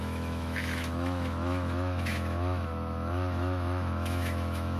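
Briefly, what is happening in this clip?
Backpack brush cutter's 42cc engine running at high throttle, its pitch wavering as the blade bites into thick brush.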